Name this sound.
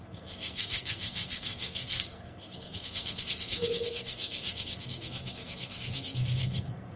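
brush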